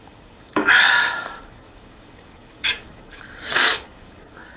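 A woman's sharp breathy exhale about half a second in, then a few short sniffs through the nose. She is stuffed up and trying not to sneeze.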